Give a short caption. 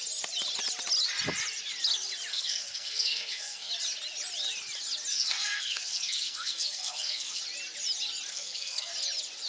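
Many small birds chirping and twittering together in a dense, continuous aviary chorus.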